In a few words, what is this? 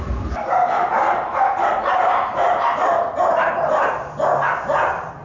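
dog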